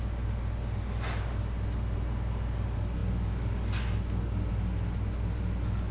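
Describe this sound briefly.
Steady low machine hum.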